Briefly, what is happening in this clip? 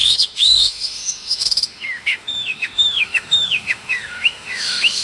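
Long-tailed shrike (cendet, Madura type) singing: a fast, nearly unbroken stream of short high chirps and sweeping whistled notes.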